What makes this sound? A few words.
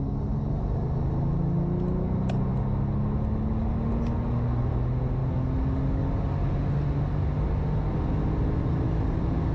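car engine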